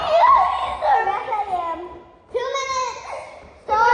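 Young children's high-pitched voices, vocalizing and chattering without clear words, with a short break a little past halfway.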